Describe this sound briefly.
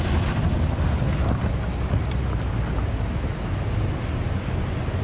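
Steady rush of a fast mountain stream tumbling over rocks, mixed with wind noise buffeting the microphone.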